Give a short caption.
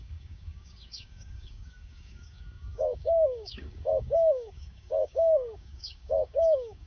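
Spotted dove calling: a long series of short, downward-sliding coos, often in quick pairs.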